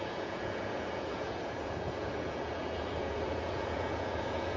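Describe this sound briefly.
Airbus A319 airliner's jet engines running with a steady low hum and rushing noise, getting gradually louder while the aircraft is pushed back by a tug.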